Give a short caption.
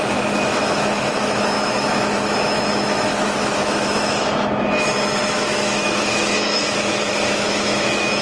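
Steady engine and airflow drone inside the cabin of a light aircraft in flight, with several constant whining tones over a broad rush.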